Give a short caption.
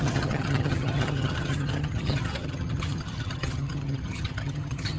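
Low, steady rumble of a motor vehicle's engine running in the street.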